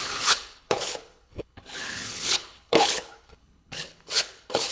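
Metal putty knife scraping wet joint compound across a drywall patch in a series of strokes: a few longer sweeps, then shorter, quicker ones near the end, smoothing the first coat and cleaning up its edges.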